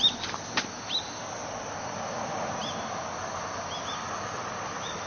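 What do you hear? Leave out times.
Autumn insects such as crickets trilling steadily at two high pitches.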